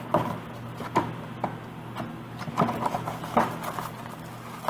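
A cardboard craft-kit box and its contents being handled: a scatter of short clicks, taps and crinkles at irregular intervals, over a low steady hum.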